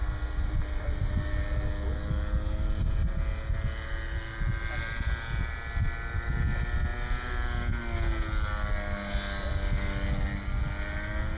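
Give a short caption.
Two-stroke glow engine of a radio-controlled model airplane droning in flight, its pitch sliding down and back up as the plane passes and the throttle changes.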